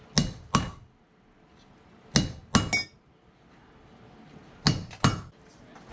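Hammer striking a hand-held steel leather-working tool into a leather belt on a stone block: three pairs of sharp blows, roughly two seconds apart, with a faint metallic ring. A few lighter knocks near the end.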